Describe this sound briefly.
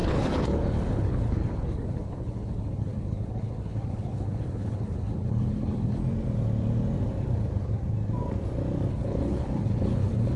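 Motorcycle engine running at low speed through a slow ride, a steady low drone heard from the rider's seat.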